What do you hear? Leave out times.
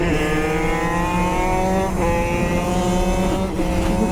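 Stock 50cc Derbi Senda X-Treme two-stroke engine under full throttle, its pitch climbing and dropping back at each of several gear changes, heard from the rider's seat with wind noise.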